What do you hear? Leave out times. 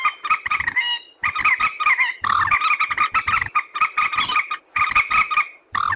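Common moorhen calling.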